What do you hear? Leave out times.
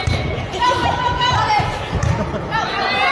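Volleyball being struck during a rally in a gymnasium.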